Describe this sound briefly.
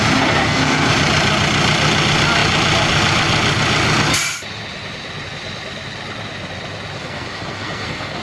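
A miniature railway locomotive's engine running steadily at the platform.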